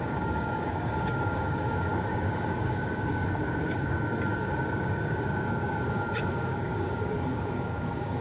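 Muffled underwater noise: a steady low rumbling hiss with two faint steady whines, and a single sharp click about six seconds in.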